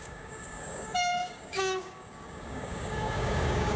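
SNCB electric locomotive's two-tone horn giving two short blasts, a higher note then a lower one, as the train approaches. A rumble then builds as the double-headed freight train draws close and passes.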